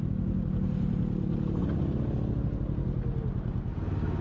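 Can-Am Ryker three-wheeler's engine running steadily under way, its pitch dipping a little about three and a half seconds in.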